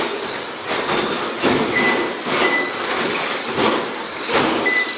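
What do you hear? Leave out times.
Several 1:10 short-course RC trucks racing on an indoor carpet track: motors whining and tyres rumbling over the carpet, with frequent clattering knocks as the trucks land jumps and hit the track borders, echoing in the hall. About five short high beeps sound in between.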